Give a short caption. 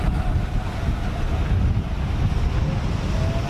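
Steady deep rumble of a running car.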